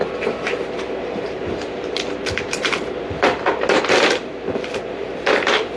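Fishing tackle and gear being handled and put away: scattered clicks, knocks and clatter of hard objects, the loudest burst about three and a half seconds in, over a steady hum.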